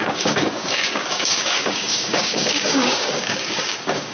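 Floam slime, glue packed with styrofoam beads, crackling and clicking in quick irregular snaps as it is pulled and peeled away from a clear plastic tub.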